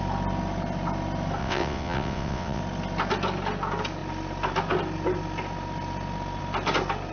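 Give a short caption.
Kubota mini excavator working.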